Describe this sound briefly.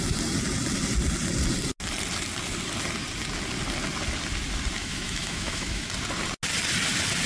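Hamburger and potatoes frying in a cast-iron skillet, a steady sizzle.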